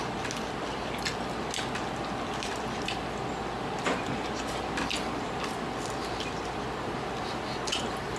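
Close mouth sounds of eating grilled chicken by hand: scattered short wet clicks and smacks of biting and chewing. Right at the end a louder pitched cry begins, arching up and then falling.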